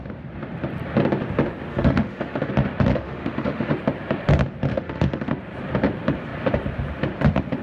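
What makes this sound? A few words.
fireworks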